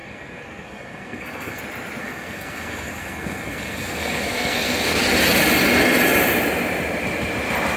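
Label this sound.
train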